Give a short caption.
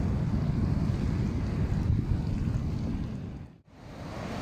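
Wind buffeting the microphone over the wash of surf on a beach.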